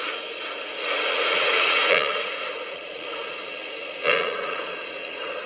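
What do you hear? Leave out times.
Onboard sound system of an O-scale model PRR T1 Duplex steam locomotive with Lionel Legacy sound, giving out steady steam hissing that swells and fades.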